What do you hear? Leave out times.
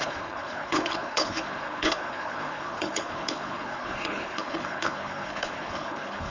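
Small metal clicks and taps of a screwdriver and carburetor parts being handled on a carburetor body, several of them sharp and separate.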